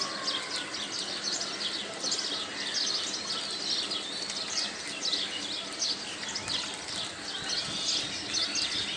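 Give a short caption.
Many small birds chirping rapidly and continuously, a dense chatter of short high calls, with a faint low steady hum beneath.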